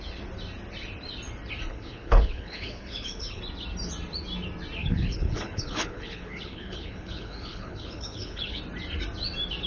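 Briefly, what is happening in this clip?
Small birds chirping continuously in dense subtropical woodland.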